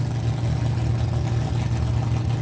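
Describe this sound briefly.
Chevy II Nova gasser drag car's engine running loud and steady at low revs as the car drives slowly.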